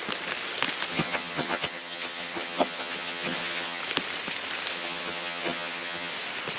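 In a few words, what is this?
rain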